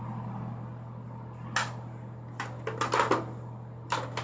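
Sharp clicks and clatters of small makeup items being picked up and set down on a counter, in quick clusters through the second half, over a steady low hum.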